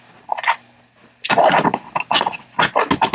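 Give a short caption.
Small metal parts clicking and clattering as the nuts and sprocket cover are worked off a 1960s Strunk electric chainsaw.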